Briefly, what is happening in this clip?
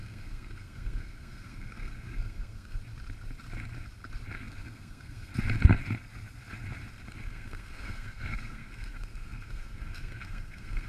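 Steady wind rush buffeting the microphone of a ski tourer's action camera while moving over snow, with a hiss that fits skis on the snow. A few short thumps break through.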